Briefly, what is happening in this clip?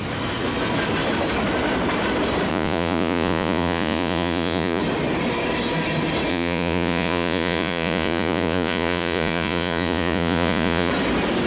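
Freight train of loaded flatcars rolling past: steady rumble and clatter of steel wheels on the rails, with high-pitched wheel squeal coming and going.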